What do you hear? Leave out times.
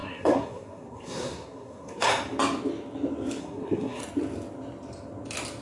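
Cutlery and dishes clinking during a meal: a fork and spoon tapping and scraping on plates and bowls, with several sharp clinks spaced irregularly.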